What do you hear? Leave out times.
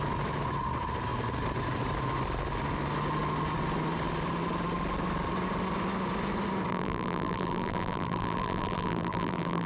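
Mini ROK race kart's 60cc two-stroke engine running at racing speed, heard onboard.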